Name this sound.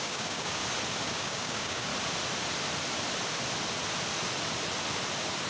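ambient noise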